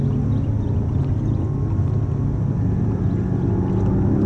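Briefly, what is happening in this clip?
Mercury 300XS outboard on a bass boat running at low speed, a steady low drone.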